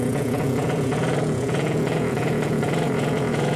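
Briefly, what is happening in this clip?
Modified 200cc drag-racing motorcycle engine running at a fast idle.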